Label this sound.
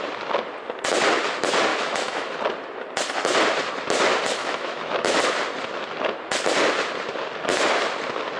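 firework battery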